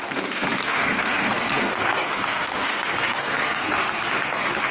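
Members of a parliamentary chamber applauding: many hands clapping, starting abruptly and holding steady.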